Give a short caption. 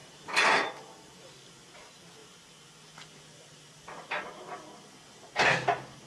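Narrow-gauge steam locomotive being pushed round on a hand-worked turntable.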